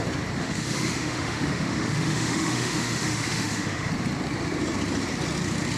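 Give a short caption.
Motorcycle engine running steadily at speed as it circles the vertical wooden wall of a Wall of Death drum.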